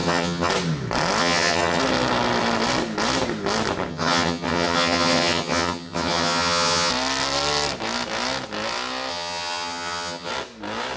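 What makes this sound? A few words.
rotary engine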